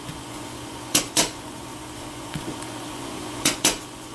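Small wooden-handled rubber stamp being tapped down on an ink pad and onto paper: two quick sharp taps, then a pause, then two more.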